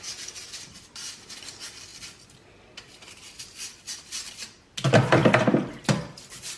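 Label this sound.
scrubbing brush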